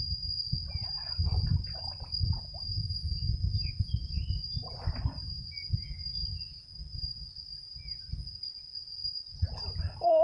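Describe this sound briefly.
A steady high insect trill over low wind rumble on the microphone, with a few faint brief sounds, at a pond where a swimmer is under water.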